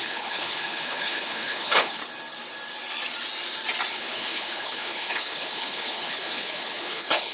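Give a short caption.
Electric Wood-Mizer LT15 band sawmill's blade cutting lengthwise through a log: a steady hiss with a faint whine.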